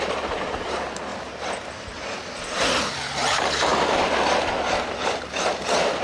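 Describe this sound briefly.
Radio-controlled monster truck driving in bursts.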